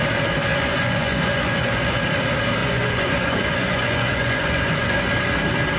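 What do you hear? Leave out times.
Bridgeport surface grinder spindle running steadily: an even hum with a few steady whining tones and no rough or uneven noise, as from a spindle in good condition.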